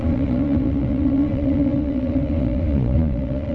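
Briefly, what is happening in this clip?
EN71 electric multiple unit heard from inside the passenger car: a steady rumble of wheels on rails under a whine from the traction drive. The whine rises slowly in pitch throughout as the train gathers speed.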